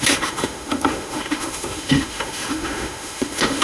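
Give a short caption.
Irregular clicks and small knocks of cable connectors being handled and pushed into their sockets inside a small server's metal chassis.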